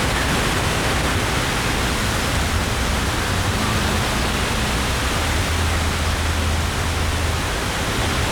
Weekend afternoon late spring, a fresh wind in the poplar trees, drone of a remote sound system
(Sony PCM D50, DPA4060)
Berlin, Germany